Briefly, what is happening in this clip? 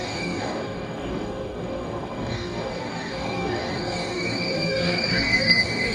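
A JR East 209 series 1000-number electric commuter train braking to a stop at a platform: high brake squeal over the running noise, with a whine falling steadily in pitch as it slows.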